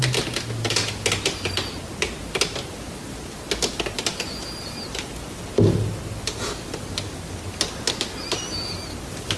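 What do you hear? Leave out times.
Scattered light clicks and taps from handling and tilting a stretched canvas.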